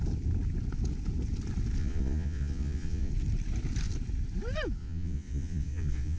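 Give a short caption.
Wind rushing over the camera microphone and the rumble and rattle of a mountain bike running down a rough trail, with scattered small ticks.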